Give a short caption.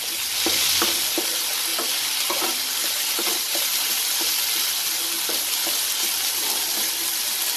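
Potato and jackfruit-seed strips sizzling in a nonstick frying pan while a wooden spatula stirs them, scraping and tapping against the pan.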